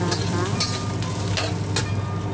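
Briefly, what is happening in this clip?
Dried scallop and salted mustard greens sizzling in hot oil in a wok, stirred and scraped with a metal spatula that clicks and knocks against the pan now and then. A steady low hum runs underneath.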